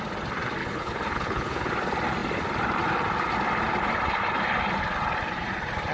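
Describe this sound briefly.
Eurocopter EC130 single-turbine helicopter running on the pad and lifting off.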